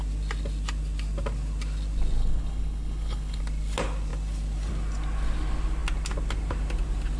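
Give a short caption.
Hands and a screwdriver working on a plastic freezer door handle, tightening its fixing screw.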